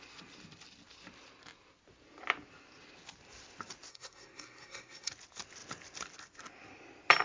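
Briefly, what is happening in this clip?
Small metal clicks and clinks of hand tools and pump parts being handled as a small engine oil pump is taken apart.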